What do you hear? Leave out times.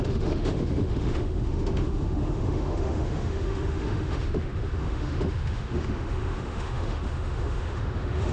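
Steady rush of wind on the microphone with the rattle of a bicycle ridden fast over rough ground, and many scattered clicks and knocks from the bike.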